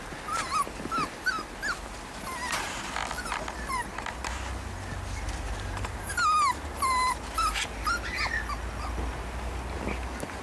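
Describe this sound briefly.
Puppies yipping and whining in play.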